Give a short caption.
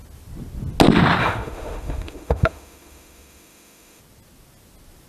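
Shots hitting pumpkins.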